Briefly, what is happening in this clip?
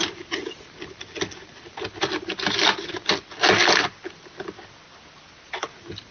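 Hand tools rattling and clinking as a screwdriver is picked out of a cup of tools, among the knocks and clicks of a DSLR camera body being handled.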